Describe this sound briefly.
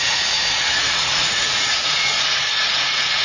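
Handheld electric angle grinder grinding steel, its disc running steadily against the metal without a break.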